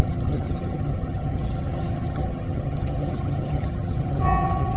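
Steady low rumble, then about four seconds in a river passenger launch's horn starts a loud, steady blast on one pitch with its overtones.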